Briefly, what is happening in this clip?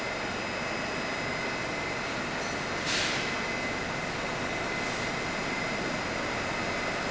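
Moscow metro 81-765 "Moskva" train at an underground platform.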